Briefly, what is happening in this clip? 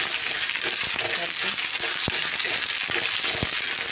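Moringa drumstick pieces frying in hot oil in a kadai with a steady sizzle, and the scattered clicks and scrapes of a steel spoon stirring them against the pan.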